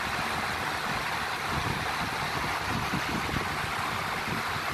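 Lasko electric fan running steadily: a constant airy whoosh of its blades with an uneven low rumble underneath.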